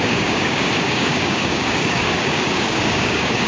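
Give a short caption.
Wide river waterfall in heavy flow, water pouring over a long run of rock ledges: a loud, steady, even rushing of falling water.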